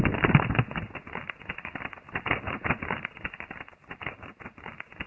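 Paper rustling and crinkling as a sheet is handled: dense, irregular crackles, loudest at first and thinning out after about a second.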